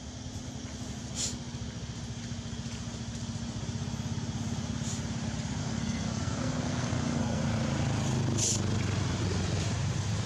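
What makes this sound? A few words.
engine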